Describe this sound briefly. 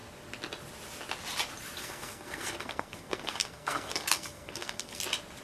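Plastic snack packaging crinkling and rustling as it is handled.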